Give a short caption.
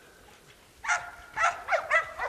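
Australian Shepherds barking in short, sharp yips.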